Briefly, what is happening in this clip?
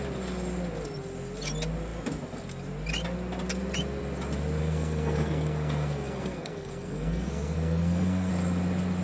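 Fork loader's engine running under load, revving up and falling back over and over as the machine drives and maneuvers, with an occasional sharp knock or clank.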